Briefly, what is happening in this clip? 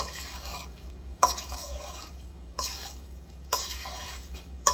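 A utensil stirring and scraping mashed avocado guacamole in a stainless steel mixing bowl.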